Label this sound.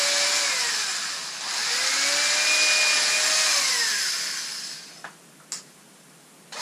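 electric cutter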